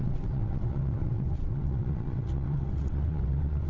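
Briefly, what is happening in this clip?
Steady low rumble of road and engine noise inside a van cruising on a motorway.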